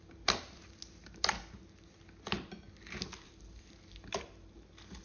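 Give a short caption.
Soft slime and clay squeezed, pulled and stretched by hand, giving scattered sharp pops and crackles.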